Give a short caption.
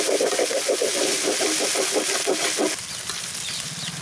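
Oil sizzling hard around onions, green chillies and greens frying in a pan, with stirring and sharp clinks of a utensil on the metal.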